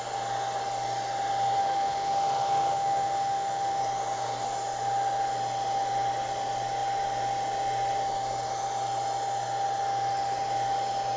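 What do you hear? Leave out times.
Handheld hair dryer on its low setting, coming on at once and running steadily: an even blowing rush with a constant mid-pitched whine of its fan motor.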